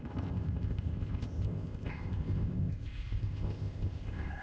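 Wind buffeting the microphone of a moving bicycle on a wet street, a steady low rumble. Two brief high squeals sound, one about two seconds in and one near the end.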